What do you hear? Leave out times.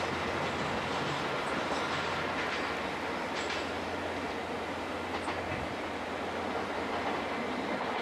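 Salon Car Naniwa passenger coaches rolling past close by, their wheels clattering over the rail joints.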